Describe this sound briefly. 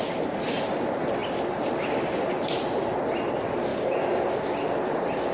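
Woodland ambience: a steady background hiss with small birds chirping and whistling now and then.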